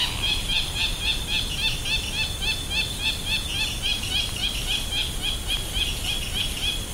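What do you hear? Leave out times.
Night-time tropical forest ambience: a steady high insect hiss with scattered chirping calls.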